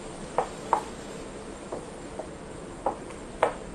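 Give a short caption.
Raw spiced chicken mince being kneaded by hand in a glass bowl: about eight short, irregular slaps and squelches as the mixture is pressed and turned.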